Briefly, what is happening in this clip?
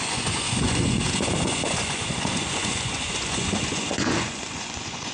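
A spark-spraying firework fixed to a post hissing and crackling steadily as it throws out sparks.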